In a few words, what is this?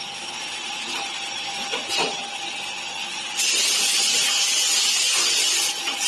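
boring machine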